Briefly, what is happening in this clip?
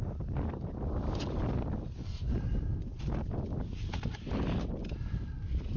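Wind buffeting the camera's microphone with a continuous low rumble, broken by many scattered short knocks and rustles.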